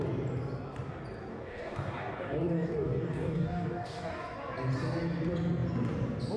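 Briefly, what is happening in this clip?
A basketball bouncing repeatedly on a hardwood gym floor, under the steady talk of players and spectators, echoing in a large gymnasium.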